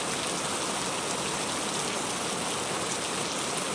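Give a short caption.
Steady rain falling on a car's roof and windshield, heard from inside the cabin. The rain noise is even throughout.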